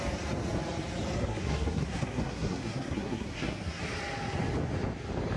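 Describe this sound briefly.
Airbus A320neo airliner's jet engines running while the plane moves on the ground, with wind buffeting the microphone.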